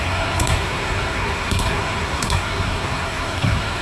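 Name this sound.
computer mouse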